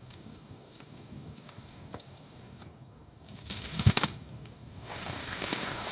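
Small wood campfire crackling with scattered sharp pops. About three and a half seconds in comes a louder burst of rustling noise with a thump, then a steady hiss for a second or so.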